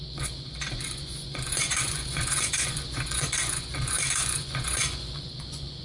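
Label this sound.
reloading press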